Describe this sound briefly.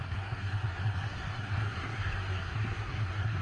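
Triumph Tiger motorcycle engine droning at a steady cruising speed on a gravel road, heard from a helmet-mounted camera, with wind noise over the microphone.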